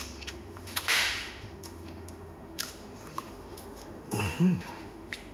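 Close-up chewing and biting of food, with one sharp, crunchy noise about a second in. A short voiced hum from the eater comes a little after four seconds.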